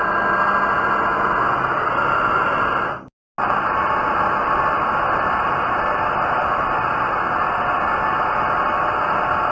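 Metal lathe running under a heavy cut in aluminium, a steady whir from the spindle and gearing mixed with the hiss of the tool cutting. The sound cuts out abruptly for a moment about a third of the way in, then carries on unchanged.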